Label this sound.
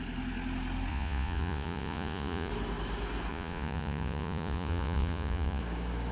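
race car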